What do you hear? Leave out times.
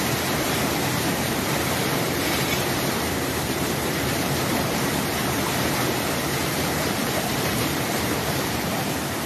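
Fast floodwater rushing over an overflow weir, a steady churning roar close to the microphone.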